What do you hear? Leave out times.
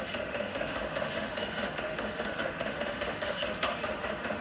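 Engine of a borewell pipe-lifting rig running steadily with a fast, even throb.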